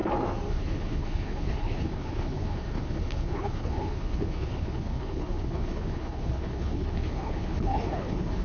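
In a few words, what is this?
outdoor ambience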